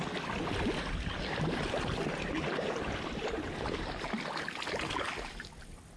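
Irregular splashing and sloshing of water as someone wades through a shallow river; it eases off shortly before the end.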